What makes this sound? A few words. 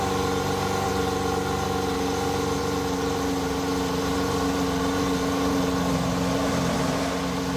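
car engine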